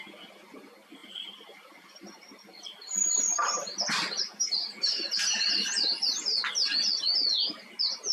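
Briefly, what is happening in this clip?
Male Island Canary (wild canary) singing.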